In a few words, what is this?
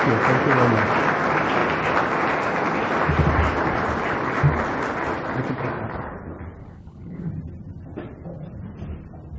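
applause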